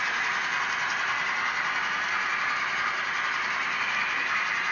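HO scale model freight train rolling steadily along the layout track, its small wheels running on the rails.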